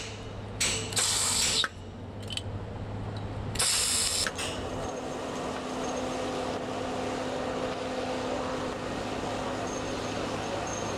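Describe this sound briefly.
Stud welding gun firing steel shear studs onto a beam in quick succession.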